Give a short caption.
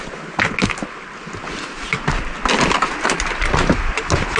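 Footsteps on a rocky trail: irregular sharp taps and crunches of shoes on stone, loose rock and dry leaf litter.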